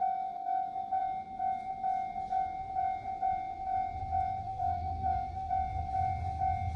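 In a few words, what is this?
railroad crossing bell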